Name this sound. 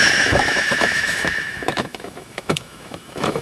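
hiss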